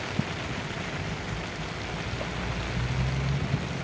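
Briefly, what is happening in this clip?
Steady hiss of rain falling.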